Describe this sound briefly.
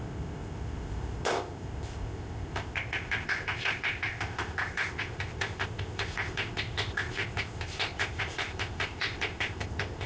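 Hand massage on a man's scalp and wet hair.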